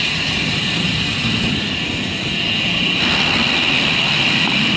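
Steady wind and road noise from a road bike riding along a highway. The noise shifts and gets a little louder about three seconds in.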